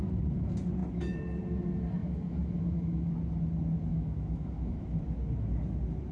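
Running noise inside an MTR Light Rail Phase 3 light rail vehicle as it travels along the track: a steady rumble with a low hum that stops about three and a half seconds in, and two sharp clicks about half a second in.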